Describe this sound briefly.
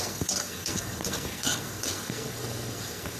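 A metal ladle stirring and scraping a tomato-and-onion masala as it fries in a metal kadhai.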